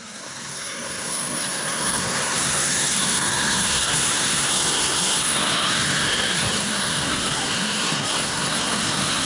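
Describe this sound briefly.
Model jet turbine (Jet Muntz) in a Boomerang Elan RC jet running on the ground, a steady rushing noise with a thin very high whine that sinks slightly in pitch.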